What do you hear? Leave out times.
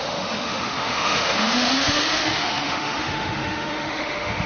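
A motor rising in pitch as it passes, over a steady hiss of wind and water.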